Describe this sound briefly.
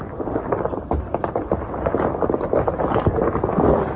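Gravel and rocks crunching and popping under the General Grabber ATX tyres of a first-generation Toyota Sequoia 4x4 as it crawls slowly over a rocky dirt trail, an irregular run of crunches heard close to the ground.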